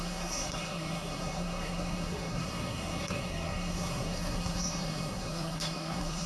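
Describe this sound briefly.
Stadtbahn light-rail cars standing in a station, their electrical equipment giving a steady hum with several held tones.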